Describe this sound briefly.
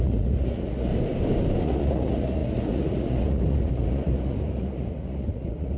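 Airflow of a paraglider in flight buffeting the camera microphone: a loud, low rumble that swells and eases.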